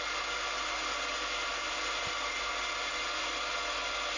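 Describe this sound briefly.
Mini lathe running and cutting, its motor and gearing whining steadily while the tool takes a full-millimetre-deep pass along a plastic bar. The whine rises briefly as it comes up to speed, holds steady.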